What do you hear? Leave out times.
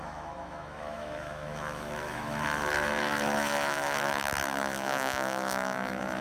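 Twin radial-engine propliner making a low pass.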